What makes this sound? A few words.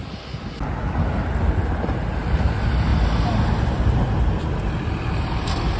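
road traffic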